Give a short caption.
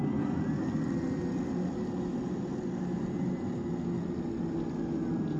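1/10-scale RC tank running, a steady mechanical drone with a thin whine that slowly shifts in pitch.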